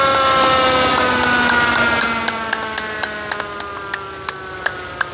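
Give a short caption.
Fire truck siren winding down: several tones fall slowly in pitch and fade away.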